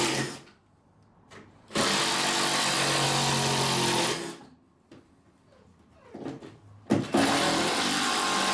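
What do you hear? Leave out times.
Cordless drill driving screws into timber floorboards.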